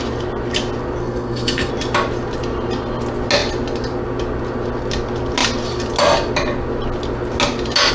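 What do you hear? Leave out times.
Hand wire cutters snipping through a bundle of wires on a computer circuit board, with metal tools and parts clinking on the workbench.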